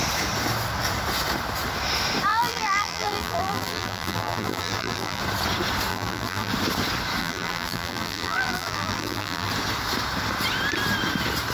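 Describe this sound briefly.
Footsteps crunching through snow and a sled scraping along behind, a steady crunching and sliding with many small clicks. A child's short high voice sounds break in a few times.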